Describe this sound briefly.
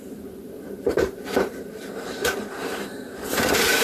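Foam wing panel handled and slid onto the spar tube of a foam plank fuselage: a few light knocks.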